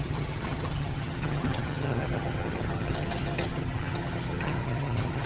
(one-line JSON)
{"title": "siegburg, bahnhof im regen - märz 2006 (binaural recording)", "date": "2006-03-10 17:10:00", "latitude": "50.79", "longitude": "7.20", "altitude": "59", "timezone": "Europe/Berlin"}